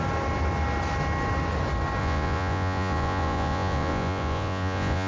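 Ship's engine-room machinery running: a loud, steady low rumble with several steady whining tones above it.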